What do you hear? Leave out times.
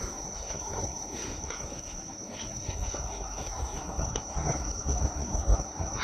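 Steady, high-pitched insect trill, typical of crickets in grassland.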